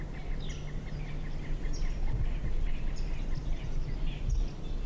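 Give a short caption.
Small birds chirping over a marsh.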